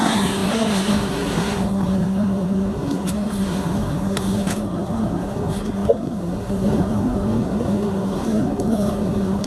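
Steady background hum and hiss with a low drone, and a single short tap about five and a half seconds in.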